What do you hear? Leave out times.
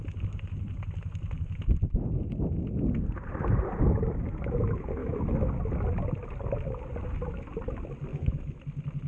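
Underwater water noise heard through a camera's waterproof housing.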